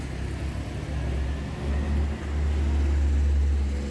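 A motor vehicle passing on the road: a low rumble that swells about halfway through.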